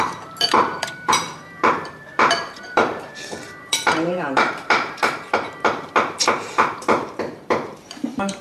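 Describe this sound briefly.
Metal fork and spoon clinking and scraping against a ceramic bowl of noodles in broth, many quick clinks, some with a brief ring.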